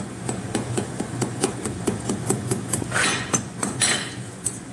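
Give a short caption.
Hand hammer striking hot iron on an anvil, irregular, widely spaced blows and lighter taps as a small piece is shaped, over a steady low hum.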